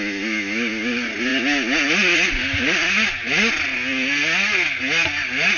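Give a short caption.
Off-road motorcycle engine heard up close from the rider's position, revving up and down again and again as the throttle is worked through the trail, over a steady rush of noise.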